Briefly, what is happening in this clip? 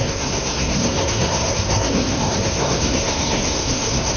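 Steady hiss of compressed air escaping from a pneumatic motorcycle lift table as the table lowers.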